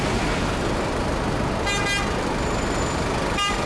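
Steady city street traffic noise, with car horn honks: a quick double toot about two seconds in and a single short, louder honk near the end.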